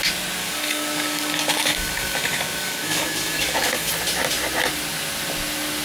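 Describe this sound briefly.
Small wooden jig and its parts handled on a workbench: scattered light taps and knocks of wood.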